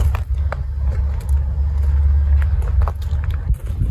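Footsteps on a gravel and dirt lot, heard as scattered short crunches, over a steady low rumble.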